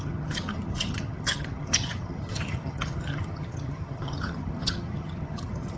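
A person chewing fried food close to the microphone, with a steady run of crisp, wet crunches a few times a second. Near the end comes a bite into a piece of boneless Korean fried chicken in sticky sweet-spicy yangnyeom sauce.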